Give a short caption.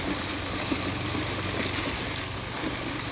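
Push-type broadcast fertilizer spreader being wheeled across grass: its wheels and gear-driven spinner give a steady whirring rattle as it throws out granular fertilizer, with a few small clicks along the way.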